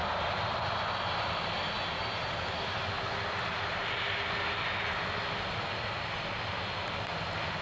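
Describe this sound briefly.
UPS Boeing 767 freighter's twin jet engines running at low power as it taxis: a steady roar with a faint high turbine whine over it.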